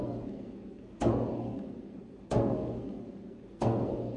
Sound effects > Other
Hollow metal slap
Slapping a hollow metal sculpture in a park